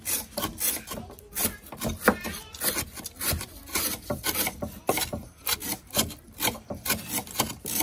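Kitchen knife mincing on a cutting board: a quick, uneven run of chopping strikes, about four a second.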